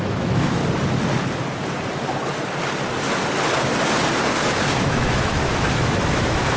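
Wind buffeting the microphone over choppy sea water washing past a moving sailboat's hull, with the boat's engine droning low underneath; the wind and water get louder and gustier about halfway through.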